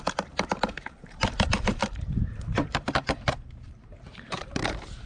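A hungry cat crunching dry cat food: a quick run of sharp crunches, several a second, that thins out about three and a half seconds in, with a few more near the end.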